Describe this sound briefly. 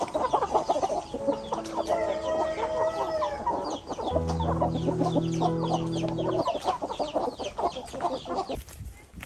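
A flock of chickens clucking, with many short overlapping calls.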